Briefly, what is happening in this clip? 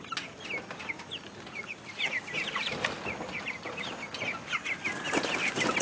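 A flock of young white broiler chickens calling steadily, with many short, high, falling cheeps overlapping one another.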